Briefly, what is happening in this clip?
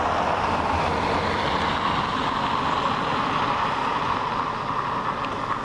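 A road vehicle passing by.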